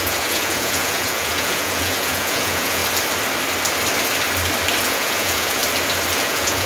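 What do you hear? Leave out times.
Steady rain, with many scattered sharper drop impacts.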